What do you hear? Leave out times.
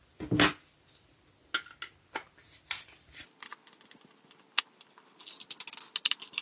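Small screwdriver clicking and scraping against screws and a circuit board in a plastic soundbar housing, with a few knocks as the parts are handled.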